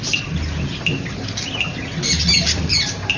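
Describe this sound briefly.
Birds calling.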